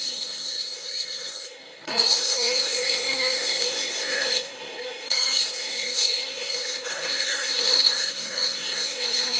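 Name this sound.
table saw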